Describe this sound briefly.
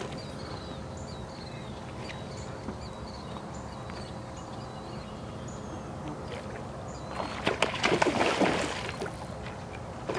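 A hooked fish splashing at the surface at the bank as it is brought to a landing net.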